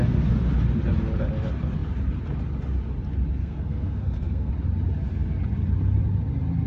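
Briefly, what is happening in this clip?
Steady low rumble of a car's engine and tyres on a muddy, unpaved road, heard from inside the moving car's cabin.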